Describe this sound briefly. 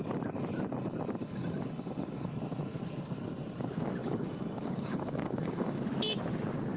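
Wind rushing over the microphone of a moving two-wheeler, with its engine running underneath.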